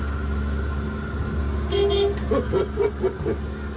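Horn button on a kiddie-ride car's dashboard being pressed: one toot about two seconds in, then a quick string of short honks, over a steady low hum.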